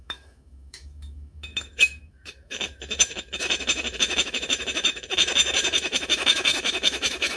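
Needle-nose pliers scraping and clicking against a heavy cast metal wheel from a reel-to-reel tape recorder: a few separate metallic clicks, then a dense, rapid rasping run of about four and a half seconds that stops abruptly near the end.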